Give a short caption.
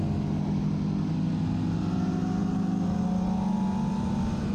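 Sport motorcycle's engine running at road speed, heard from the bike itself.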